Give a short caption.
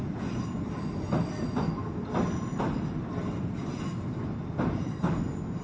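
A train running past with wheels clicking over the rail joints and a faint high wheel squeal over a steady rumble.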